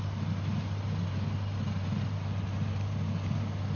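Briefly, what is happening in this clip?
Oliver 1650 tractor engine running steadily at a constant pace while driving a small square baler, with the baler's machinery working along with it.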